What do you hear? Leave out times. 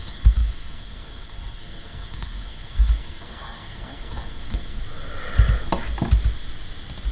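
Computer mouse and keyboard clicking: a dozen or more sharp, irregular clicks, some with a soft thud.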